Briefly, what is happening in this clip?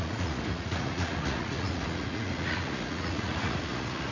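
Double-stack intermodal freight train's well cars rolling past at steady speed: steady wheel-on-rail noise, heaviest in the low end, with scattered clicks of the wheels.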